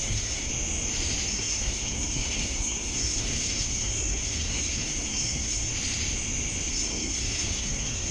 A few minutes of ambiance, mostly crickets and cicadas, at around 10:00 PM on August 10, 2018, recorded in Jamestown, NC with an iPhone 8 and Shure MV88.